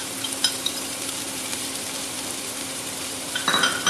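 Chopped spring onion greens tipped from a glass bowl into a frying pan of frying onion, with a few light clicks of the bowl against the pan in the first second. A soft frying sizzle runs over a steady hum, with a brief louder noise a little before the end.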